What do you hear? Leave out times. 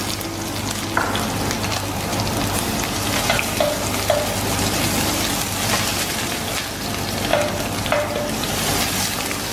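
Sliced red onion sizzling in hot oil in a stainless steel pan, the sizzle starting suddenly as the onion drops in. A wooden spoon stirs it, with scattered light clicks against the pan.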